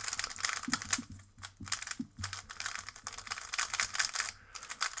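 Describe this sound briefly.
MoYu RS3M 2020 magnetic 3x3 speedcube with the Angstrom factory-lubed setup being turned fast by hand: quick runs of plastic clicks and clacks from the layers, with a couple of brief pauses.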